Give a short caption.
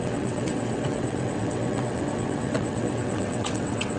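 Steady hiss of falling rain, with a few sharp clicks and taps scattered through it.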